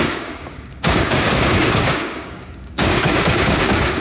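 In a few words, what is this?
carbine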